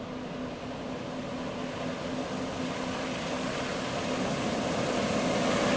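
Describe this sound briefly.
Personal watercraft engine running at a steady speed while towing a water skier, growing steadily louder as it approaches. A rising hiss of spray and wake comes with it.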